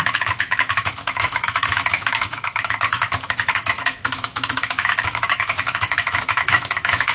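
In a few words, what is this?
mechanical keyboard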